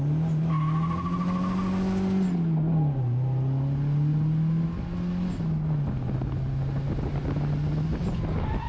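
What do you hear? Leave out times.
Nissan 240SX's turbocharged SR20DET inline-four, heard from inside the car, revving up and down repeatedly through a drift run.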